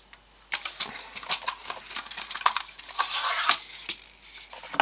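Small cardboard box being opened by hand, its flaps and paper insert sliding and rustling, with a string of small taps and clicks, a longer rustle a little after three seconds and a sharper one near the end.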